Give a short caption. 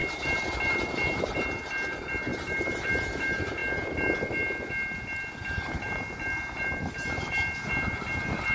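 Loaded covered hopper cars rolling slowly through a grade crossing, wheels rumbling and clacking on the rails, while the crossing bell rings steadily.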